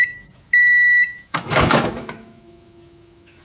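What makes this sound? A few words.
microwave oven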